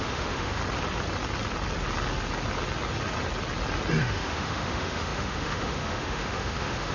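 Torrential rain falling steadily, an even hiss of heavy rain on the pavement and the river. A short low falling sound comes about halfway through.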